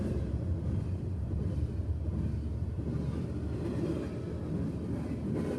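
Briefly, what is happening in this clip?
Freight train passing close by.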